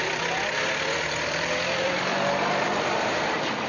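Mahindra tractor's diesel engine running loudly, heard from on board, with a faint whine rising slowly in pitch.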